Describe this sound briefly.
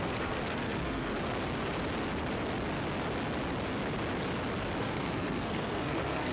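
Loud, steady rush of airflow buffeting the microphone of a compact camera riding on a model motor glider in flight, with no clear motor tone.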